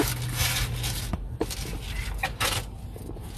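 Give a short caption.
Low rumble inside a moving car.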